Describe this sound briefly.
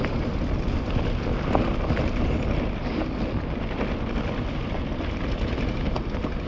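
KTM Ultra Fire 27.5 mountain bike being ridden at speed on a leaf-covered forest dirt track: steady wind rushing on the GoPro's microphone over the tyres rolling on dirt and leaves.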